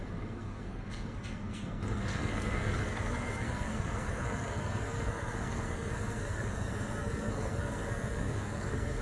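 Steady mechanical hum and rushing noise of a running commercial kitchen broiler and its surroundings, growing louder about two seconds in.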